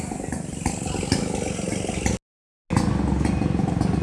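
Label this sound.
traffic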